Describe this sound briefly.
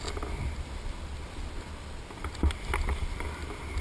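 Snowboard sliding and scraping over snow, with scattered sharp knocks.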